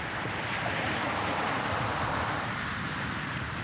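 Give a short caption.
Gentle surf washing onto a sandy beach.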